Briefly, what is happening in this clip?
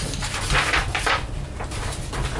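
A person handling clothes and papers: rustling with scattered small knocks and clicks, and a few sharp thuds.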